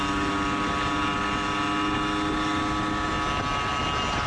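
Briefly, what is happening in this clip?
A 50cc moped engine running steadily at cruising speed under the rider, its pitch stepping up or down a few times, with wind rushing over the microphone.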